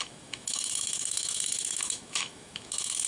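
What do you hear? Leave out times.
Intrepid Super Twin fixed spool fishing reel being cranked by its handle.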